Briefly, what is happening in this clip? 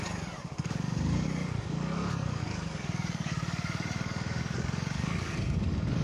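A vehicle's engine running steadily at low speed, a low even putter.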